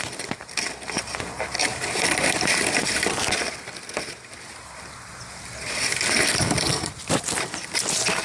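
Rustling and crackling handling noise with many scattered sharp clicks and knocks, including a louder stretch of rustling about six seconds in.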